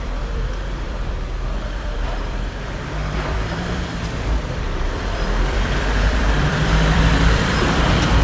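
A delivery van drives slowly up a narrow street, its engine and tyre noise growing louder over the last few seconds as it draws close and passes.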